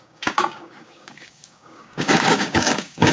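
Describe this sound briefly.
Hands handling and cleaning an oil burner's cad cell: scattered small clicks and light rustles.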